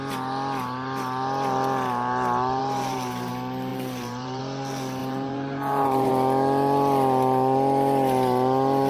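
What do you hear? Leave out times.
Brush cutter running as it cuts weeds, its pitch wavering up and down as the head meets and clears the growth.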